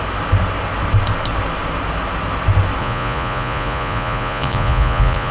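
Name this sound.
computer mouse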